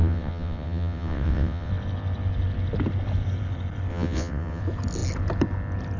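Jet ski engine idling steadily under a low hum, with a few small knocks and a couple of brief hisses.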